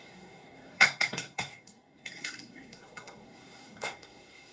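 An egg cracked into a white ceramic bowl: a cluster of sharp clicks and knocks about a second in, a few lighter clinks after it, and one more sharp knock near the end.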